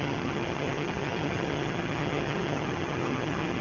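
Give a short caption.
Steady rushing noise of airflow and engines on the flight deck of a Boeing 727 in flight.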